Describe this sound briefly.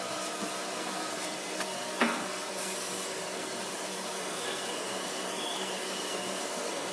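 Polar 92X guillotine paper cutter running idle with a steady motor whir and hum.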